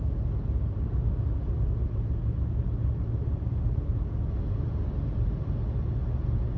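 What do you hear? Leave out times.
Steady low rumble of road, tyre and engine noise heard inside a car's cabin while cruising on a highway, even and unchanging throughout.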